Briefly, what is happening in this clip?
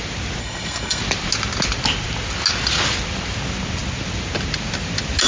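Metal camping gear, a brass candle lantern among it, being set down and shifted on a small camp table.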